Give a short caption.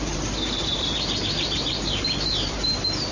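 A small songbird singing.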